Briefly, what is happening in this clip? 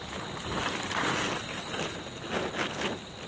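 Footsteps and scuffing on dry dirt as someone moves about, over a steady high-pitched insect drone.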